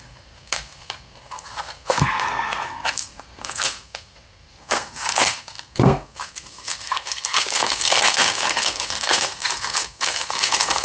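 Clear plastic wrap being torn and peeled off a small packaged item by hand, crinkling, with scattered crackles at first and dense, continuous crinkling in the second half. A single knock about halfway through, likely the item set down or bumped against the table, is the loudest moment.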